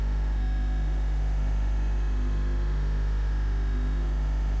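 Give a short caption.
Steady electrical mains hum in the audio feed: an unchanging low buzz with many overtones.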